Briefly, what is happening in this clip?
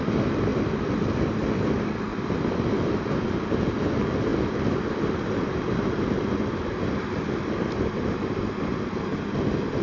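Honda Dio scooter under way on a city road.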